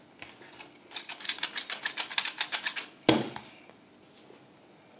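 Rapid, even clicking from a plastic Minion Happy Meal toy's mechanism, about eight clicks a second for roughly two seconds. A single sharp knock follows as a toy is set down on the tabletop.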